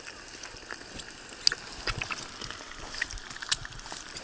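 An egg frying in oil in a small pan over a camping gas burner: irregular sizzling with sharp spitting crackles, getting louder about one and a half seconds in, over a low rumble.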